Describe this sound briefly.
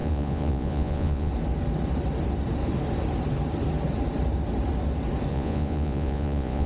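Steady rush of air past a glider's canopy and fuselage as it descends on approach to land, with a steady low drone beneath it.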